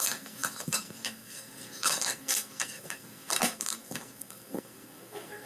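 Hard plastic rings of a Fisher-Price Rock-a-Stack toy clacking and knocking against each other and the post as they are handled. It is a quick scatter of sharp clicks that thins out to a few faint ones over the last couple of seconds.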